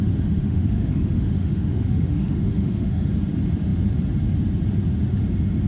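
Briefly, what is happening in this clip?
Steady low rumble of engine and airflow noise inside a Southwest Airlines Boeing 737's cabin, heard from a seat over the wing as the jet descends to land.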